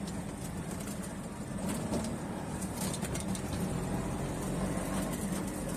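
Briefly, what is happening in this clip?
Riding inside a moving auto-rickshaw: its small engine drones steadily under rushing road and wind noise.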